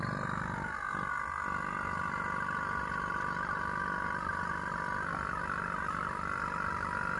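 Wigam electric rotary-vane vacuum pump switched on and running steadily, evacuating an R410A air-conditioning system after its refrigerant has been drained.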